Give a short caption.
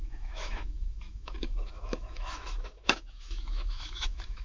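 Cardboard box of alcohol prep pads being handled and opened close to the microphone: irregular crinkling, scraping and rustling with many sharp little clicks and taps. A steady low hum runs underneath.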